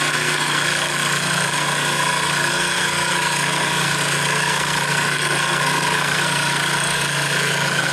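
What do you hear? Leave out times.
Old blue Ryobi 18V cordless jigsaw running steadily, its blade sawing slowly through a wooden board in straight-cut mode with the orbital action off. It cuts very slowly on a small 1.5 Ah battery, which the cut drains flat.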